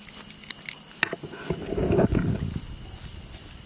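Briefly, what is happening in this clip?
Steady high chirping of night insects with a few faint clicks.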